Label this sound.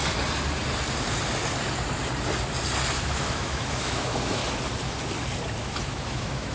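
wind and waves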